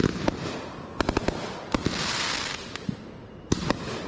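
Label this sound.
fireworks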